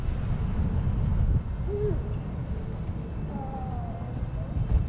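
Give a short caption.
Wind buffeting the microphone.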